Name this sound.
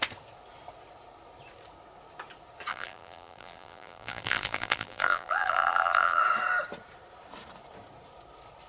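rooster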